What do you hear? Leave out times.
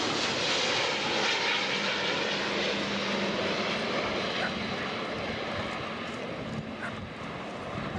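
Jet airliner engine noise, a steady loud rush: first a four-engine Airbus A340-500 at takeoff power as it climbs.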